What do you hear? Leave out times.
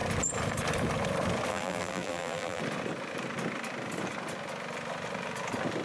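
Dirt bike engine revving as the bike climbs over rocks close by.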